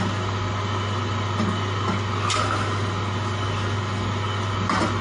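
Angel twin-gear stainless-steel slow juicer running with a steady low hum as fruit is pressed down its feed chute with a wooden plunger. There is a faint click about two seconds in and a sharper knock about four and a half seconds in.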